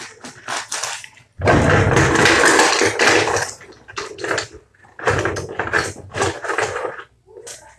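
Makeup items clattering and rattling as hands rummage through a drawer, in two long bouts of noise, the first about a second in and the second about five seconds in, with shorter knocks between.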